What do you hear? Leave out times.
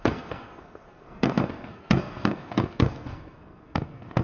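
Aerial fireworks shells bursting: about ten sharp bangs.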